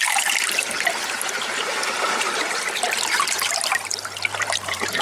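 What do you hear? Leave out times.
Shallow seawater sloshing and trickling over shore rocks in irregular surges.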